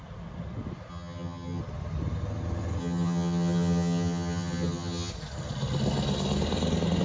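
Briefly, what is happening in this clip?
Scania V8 truck with an open exhaust pipe pulling away under load, its revs climbing and dropping back in steps as it shifts up through the gears.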